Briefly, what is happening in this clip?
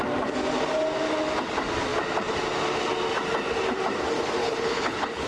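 Kintetsu 3200 series electric train on the move.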